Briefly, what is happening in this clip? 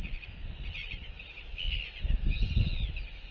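Many birds calling and chirping together, with short overlapping chirps and gliding calls throughout.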